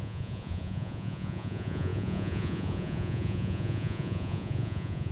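Steady low outdoor rumble with a faint hiss above it, with no calls from the monkeys.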